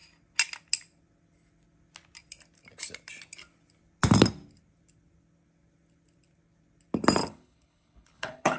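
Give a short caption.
Steel adjustable wrenches clinking against brass propane fittings and knocking on a wooden workbench.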